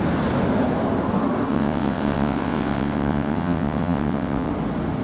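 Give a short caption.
Old Lisbon electric tram running through the street, a steady hum and rumble of its motors and wheels on the rails amid car traffic, slowly fading as it moves away.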